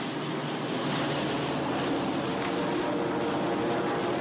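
Propeller aircraft's piston engines running steadily, a dense drone that grows slightly louder in the first second and then holds.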